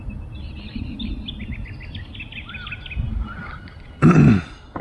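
Birds chirping and calling in quick short notes over a low, even rumble. About four seconds in, a brief, loud sound with a falling pitch cuts in.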